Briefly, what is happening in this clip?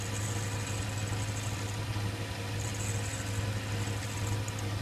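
Valve refacing machine running, its electric motor humming steadily while the grinding wheel cuts the face of a diesel engine valve, with a high grinding hiss that comes and goes.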